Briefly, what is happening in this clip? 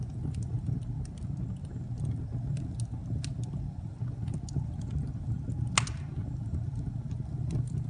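Wood fire burning in a fireplace.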